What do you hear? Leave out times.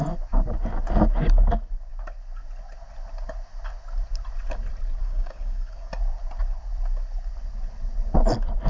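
Muffled underwater noise picked up by a camera in a waterproof housing during a freedive.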